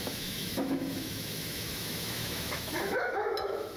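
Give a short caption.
A pan of vegetables sizzling steadily in oil.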